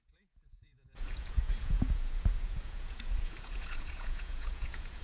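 Kayak paddling: water splashing and sloshing, with scattered knocks of paddle and hull and a low rumble on the microphone. It starts suddenly about a second in, after a faint voice.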